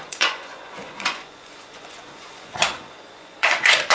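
Handling noises on a wooden workbench: a few separate sharp clicks of metal crocodile clips and a plastic cordless-drill battery pack being moved, then a louder cluster of knocks and clatters near the end as the pack and drill are handled.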